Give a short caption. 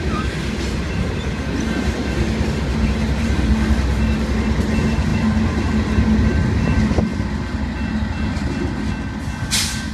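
BNSF coal train rolling past: a steady rumble of the coal cars with clicks of wheels over the rail joints.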